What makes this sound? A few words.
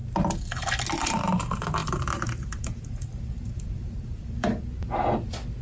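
keyboard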